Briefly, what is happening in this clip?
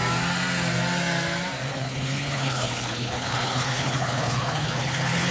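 Two-stroke chainsaws running and being revved, their pitch rising and falling repeatedly.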